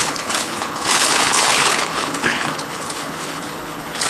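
Crinkling and rustling as baby spinach leaves are tipped into a pan of cream sauce, in two spells, one about half a second in and another near the end.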